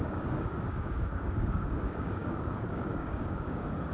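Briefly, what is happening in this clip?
Water rushing and splashing along the hull of a Jeanneau 54 sailing yacht under sail, with wind gusting on the microphone; a steady hiss with uneven low buffeting.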